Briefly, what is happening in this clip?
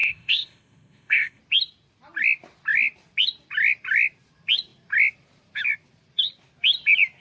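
Red-whiskered bulbul calling.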